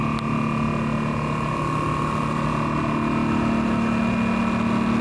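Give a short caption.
Whip Mix VPMmini vacuum mixer running a timed mixing cycle: a steady motor hum from its vacuum pump and paddle drive, growing slightly louder.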